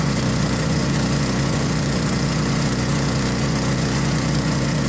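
Champion 7000/9000-watt dual-fuel portable generator's single-cylinder four-stroke engine running at a steady, unchanging speed, with a loud, even hum.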